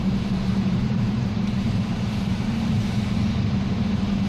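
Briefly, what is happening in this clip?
Vehicle driving on beach sand, heard from inside the cab.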